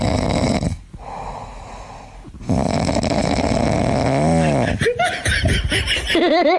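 Sleeping golden retriever puppy snoring: a loud rasping snore, a quieter breath, then a longer snore. In the last second a warbling tone comes in over it.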